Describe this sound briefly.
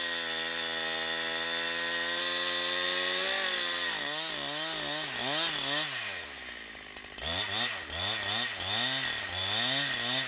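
Holzfforma G372XP two-stroke chainsaw with a 28-inch bar cutting into a dead, blown-down log.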